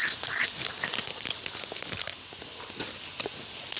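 Crisp crunching and crackling of fried prawn crackers being bitten and chewed, a dense run of small cracks that thins out after about two seconds, with a louder crunch near the end.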